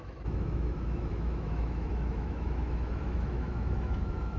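Local bus engine idling, then from about half a second in the louder, steady rumble and road noise of the bus driving, heard from inside its cabin.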